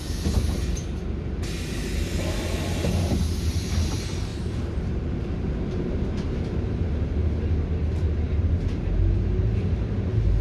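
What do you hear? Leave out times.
Interior of a Scania GN 16 city bus.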